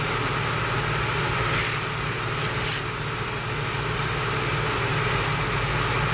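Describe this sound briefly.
Grizzly horizontal metal-cutting band saw running, its blade cutting through a cast engine accessory bracket with a steady, high-pitched rasp.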